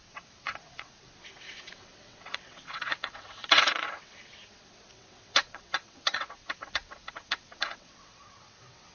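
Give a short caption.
Light metallic clicks and taps of a paintbrush against a small brass spoon lure blank.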